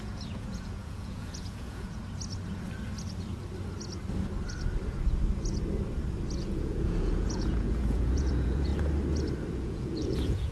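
A bird chirping again and again, short high notes about twice a second, over a low rumble that swells toward the middle.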